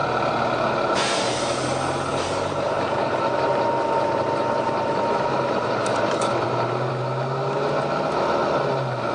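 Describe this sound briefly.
Volvo B9TL double-decker bus heard from inside: the diesel engine drones steadily.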